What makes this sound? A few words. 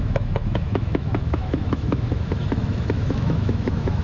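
rotisserie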